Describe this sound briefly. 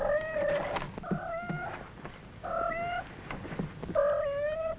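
A cat meowing over and over, in runs of short rising-and-falling meows separated by brief pauses.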